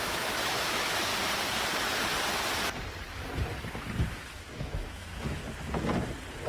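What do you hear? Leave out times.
Outdoor ambience on a snowy trail, changing abruptly between shots.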